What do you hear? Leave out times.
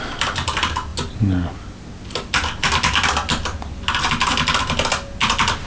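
Computer keyboard typing in several quick bursts of keystrokes as a username and password are entered.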